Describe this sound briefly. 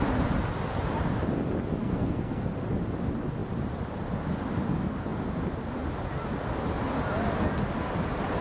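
Surf washing up on a sandy beach, with wind buffeting the microphone.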